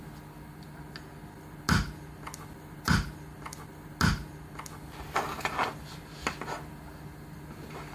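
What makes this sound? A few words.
binder rings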